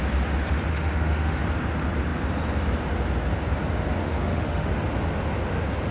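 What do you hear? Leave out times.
Steady outdoor background rumble and hiss, strongest in the deep bass, with no distinct events.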